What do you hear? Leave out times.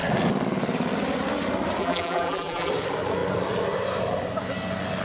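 Bell 206 JetRanger III helicopter flying a display: the steady beat of its main rotor with the high whine of its Allison 250 turbine, swelling and shifting as it banks and manoeuvres.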